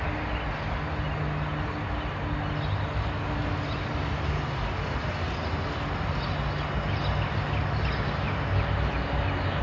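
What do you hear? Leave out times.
A steady low engine drone with a hum in it, with faint bird chirps over it.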